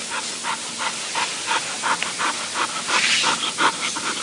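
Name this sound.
dog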